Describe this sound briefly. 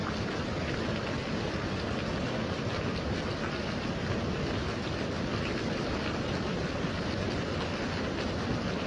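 Steady gentle rain, an even hiss with no breaks or changes in level.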